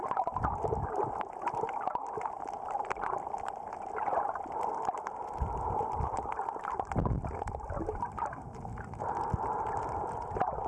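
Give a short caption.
Water sounds heard with the microphone under the surface: a continuous muffled gurgling wash with many faint scattered clicks and occasional low thumps.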